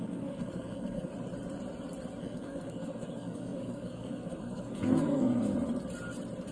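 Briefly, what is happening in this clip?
Engine sound from an RC car's hobby-grade sound module, played through its on-board speaker.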